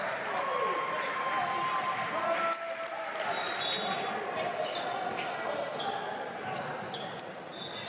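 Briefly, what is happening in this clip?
Basketball game sounds echoing in a gym: a ball bouncing on the hardwood court, with voices of players and spectators throughout and a few short, high squeaks.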